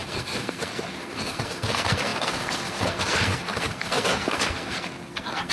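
Hand scrubbing of stripper-softened paint on the metal housing of an old electric motor: irregular rasping strokes with light knocks, a few stronger strokes about two, three and four seconds in.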